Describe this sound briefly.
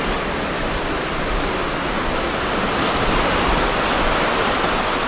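Sea surf washing steadily onto a sandy beach, with wind buffeting the microphone in low rumbling gusts.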